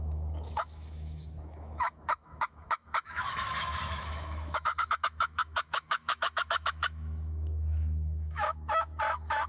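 Turkey calling: runs of quick, sharp, evenly spaced notes, each stretch followed by a rattling burst about a second long, like a gobble, over a steady low hum.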